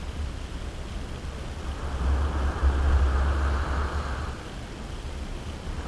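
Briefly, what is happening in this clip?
Surf on a sandy beach.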